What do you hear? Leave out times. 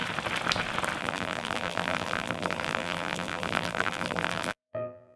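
Pot of skate stew (hongeo jjigae) at a full boil.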